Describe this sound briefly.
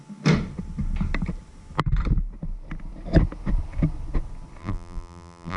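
Camera handling noise.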